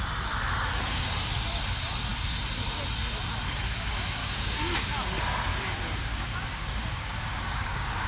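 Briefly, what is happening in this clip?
Steady outdoor background noise on a walk, with a continuous low rumble and faint voices, and a few brief knocks.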